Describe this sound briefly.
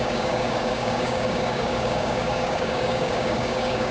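A steady machine hum with a constant hiss underneath, unchanging throughout.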